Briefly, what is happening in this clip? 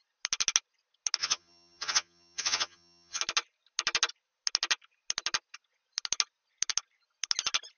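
A steel blade with a wooden handle scrapes and picks crumbled wood-fibre core out of a broken table corner in short, separate strokes.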